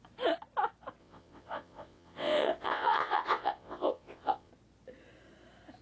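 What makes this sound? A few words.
laughter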